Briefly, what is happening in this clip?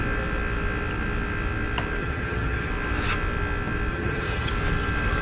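Kitchen knife slicing a block of tofu on a plastic cutting board: a few faint taps of the blade on the board.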